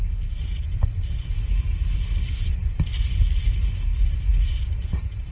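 Wind buffeting the microphone of a camera carried through the air on a paraglider flight: a steady low rumble with patchy hiss above it, and three faint ticks about two seconds apart.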